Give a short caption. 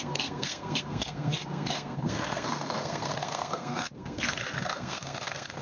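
Metal palette knife scraping and spreading thick acrylic paint across a canvas in repeated strokes of varying length.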